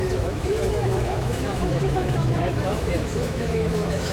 berlin, liepschitzallee - square ambience
square near liepschitzalle, gropiusstadt, ambience
Berlin, Germany, 6 August 2011